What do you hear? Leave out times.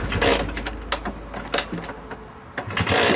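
Classic two-stroke scooter being kick-started again and again.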